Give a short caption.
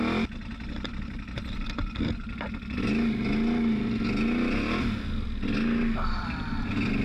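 Can-Am Outlander 850 ATV's V-twin engine being ridden hard, revving up and easing off again and again.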